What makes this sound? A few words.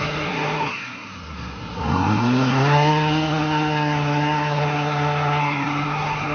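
brush cutter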